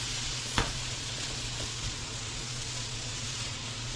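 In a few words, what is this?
frying pan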